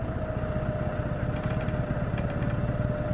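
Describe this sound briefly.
A vehicle engine running steadily with a low rumble, and a steady whine above it that drifts slightly lower in pitch.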